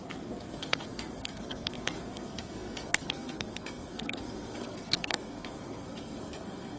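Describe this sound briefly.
Black Forest clock's movement ticking, with a few louder, sharper clicks at irregular moments.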